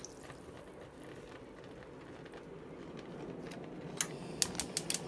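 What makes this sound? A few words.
water tap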